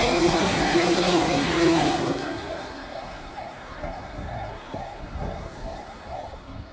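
A JR 115-series electric train passes close by with loud wheel and motor rumble and a steady hum, fading as it draws away about two seconds in. A level-crossing warning bell then rings in even beats about twice a second and stops about six and a half seconds in.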